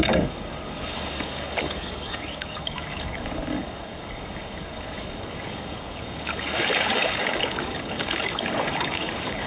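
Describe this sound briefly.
Paddle strokes pulling water past a Mad River Reflection canoe, with splashing and gurgling that come and go with each stroke.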